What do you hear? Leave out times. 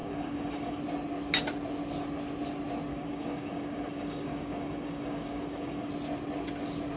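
Electric forge blower running with a steady hum, feeding air to the charcoal fire. Over it come occasional clinks and scrapes of metal.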